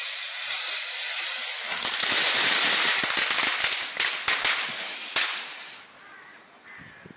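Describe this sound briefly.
Model rocket motor igniting and burning on its launch rod without lifting off.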